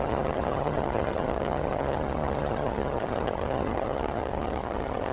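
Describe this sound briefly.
Heavy rain pouring steadily on a roof and windows: an even, dense rush with faint ticks of single drops through it.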